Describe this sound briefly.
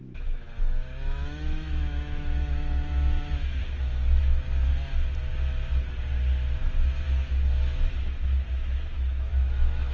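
Scooter engine buzzing under way, its pitch climbing and dropping several times as the throttle is opened and eased, over a heavy rumble of wind on the helmet-mounted microphone.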